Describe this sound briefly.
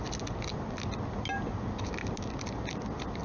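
Plastic vacuum-seal wrapping on a chorizo being slit with a knife and peeled off the sausage.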